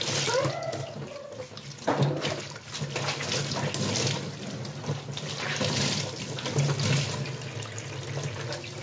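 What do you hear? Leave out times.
Running water with a steady low hum under it and occasional knocks.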